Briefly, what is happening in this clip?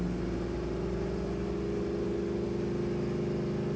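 Twin-turbocharged 427 small-block Chevy V8 in a 1969 Camaro, driving on the street.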